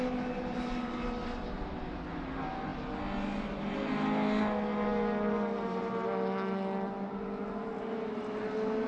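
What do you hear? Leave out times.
Engines of several racing saloon and hatchback cars at speed on a circuit, their notes overlapping as cars follow one another. The pitches climb under acceleration and fall away repeatedly as the cars shift gears, brake and pass by.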